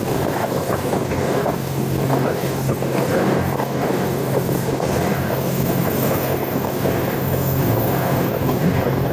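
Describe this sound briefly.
Wind buffeting the microphone on the open-air observation deck of the moving Twilight Express Mizukaze, over the train's steady low hum and running noise.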